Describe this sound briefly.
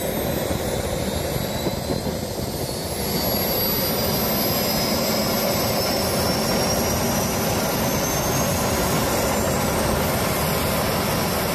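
Small model turbojet engine running, a loud rushing noise with a high turbine whine.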